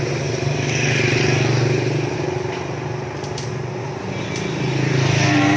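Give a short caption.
Calves in the back of a truck mooing.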